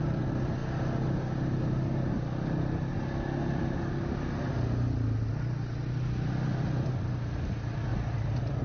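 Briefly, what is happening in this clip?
ATV engine running at trail speed, its pitch dipping and rising again a couple of times as the throttle is eased and reopened.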